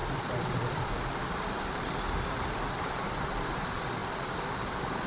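Steady background noise: a low rumble with an even hiss, with no speech and no distinct events.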